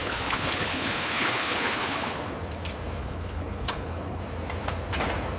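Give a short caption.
Steady industrial ambience that starts abruptly.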